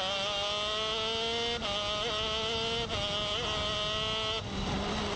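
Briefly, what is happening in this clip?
KZ2 shifter kart's 125cc two-stroke engine at racing speed, heard from on board.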